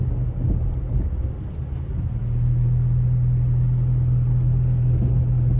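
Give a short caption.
Car driving on a rain-wet road, heard from inside the cabin.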